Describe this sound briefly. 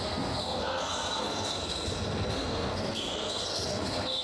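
Basketball game on an indoor hardwood court: the ball bouncing and sneakers squeaking in short high chirps, with voices echoing around the hall.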